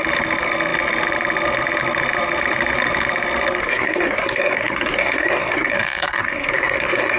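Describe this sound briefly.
Steady ride noise from a moving rider's camera: wind on the microphone, tyre and road noise and passing traffic.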